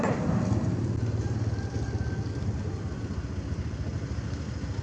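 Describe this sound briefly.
Diesel construction machinery: a Kobelco SK75 mini excavator's engine running steadily as it digs.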